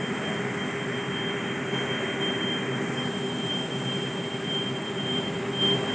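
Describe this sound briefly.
Steady drone of industrial machinery with a constant high-pitched whine over it.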